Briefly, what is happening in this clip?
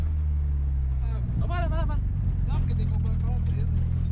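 Turbocharged Volkswagen Golf engine heard from inside the cabin while it is driven hard.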